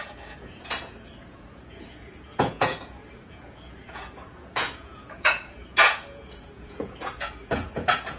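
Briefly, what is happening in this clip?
Clean dishes and cutlery from a dishwasher clinking and clattering as plates and bowls are stacked onto cabinet shelves. The sharp clinks come in irregular bursts.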